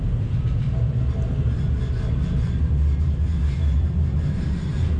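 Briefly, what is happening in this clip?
Ride noise of a T1 low-floor tram heard from inside the car as it runs along street track: a steady low rumble with a few faint clicks.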